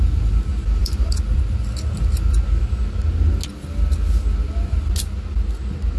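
Small metal parts of a gas valve assembly being handled: a few sharp separate clicks and taps, the loudest about four and a half seconds in, over a steady low rumble.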